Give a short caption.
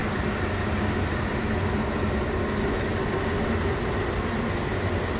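Tennant 5700 36-volt walk-behind floor scrubber.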